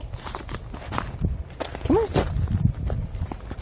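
Irregular crunching footsteps on a gravel path, with a voice calling 'come on' about two seconds in.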